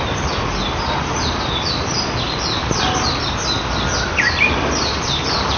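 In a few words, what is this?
bird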